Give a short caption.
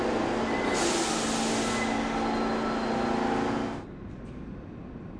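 New York City subway train running alongside the station platform: a dense rumble with steady whining motor tones and two bursts of high hiss.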